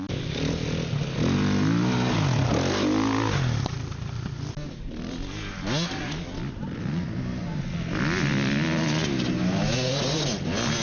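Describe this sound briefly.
Enduro dirt-bike engines revving hard as riders accelerate past one after another, the engine note climbing and dropping with each throttle blip and gear change.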